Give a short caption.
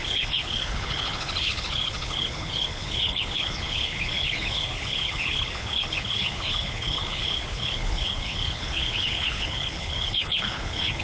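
Outdoor insects chirping in a steady, evenly pulsing high trill.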